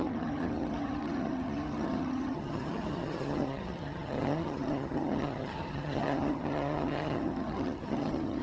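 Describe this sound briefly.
Dirt bike engine revving hard, its pitch climbing and dropping again and again as the rider opens and closes the throttle through corners and straights, heard close up from the rider's helmet camera.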